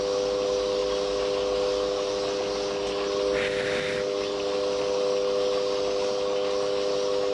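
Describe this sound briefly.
Metal lathe running a fly cutter, facing a cast-iron cylinder casting to length: a steady whine of the motor and gearing over a constant hiss.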